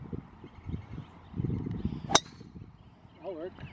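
A golf driver striking a golf ball: one sharp, crisp crack about two seconds in.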